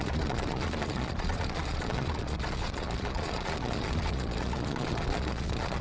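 Steady rush of wind on the microphone of a camera riding on a small kart, with the crackle of its wheels rolling over a gravel track.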